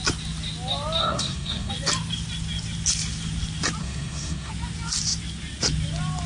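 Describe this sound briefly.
A long-handled digging spade being jabbed down into packed soil.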